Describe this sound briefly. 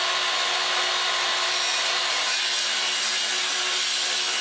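Festool HKC 55 18-volt cordless circular saw running steadily at full speed, its blade cutting through a wooden board.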